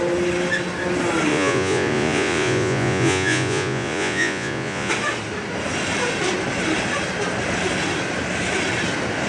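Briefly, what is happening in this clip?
Coal train's steel gondola cars rolling past close by: a steady rumble of wheels on rail with scattered clicks and clanks.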